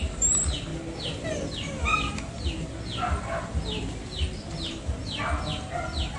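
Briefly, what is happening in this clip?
Birds chirping continuously.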